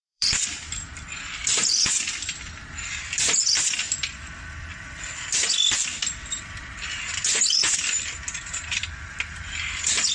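A fire sprinkler deflector-mounting press cycling. About every two seconds, often twice in quick succession, there is a sharp metal strike with a brief hiss as a deflector is pressed onto a brass sprinkler frame. Under the strikes run a steady low machine hum and light clinks of metal parts.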